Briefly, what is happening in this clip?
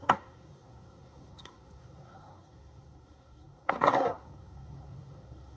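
Screwdriver prying at the hard plastic end cap of a washing-machine suspension damper: scattered clicks and short scrapes of metal on plastic.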